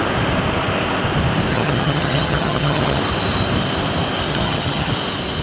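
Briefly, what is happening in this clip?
E3 series 2000 Shinkansen train standing at the platform, its equipment giving a steady hiss with several steady high-pitched whines.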